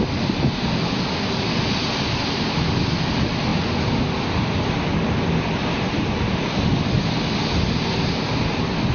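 Rough, stormy sea rushing and breaking alongside a ship, with strong wind buffeting the microphone in a steady, gusty rumble.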